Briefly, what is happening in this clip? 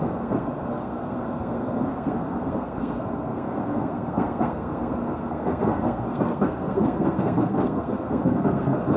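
Seibu 2000 series electric train running, heard from inside the lead car just behind the driver's cab.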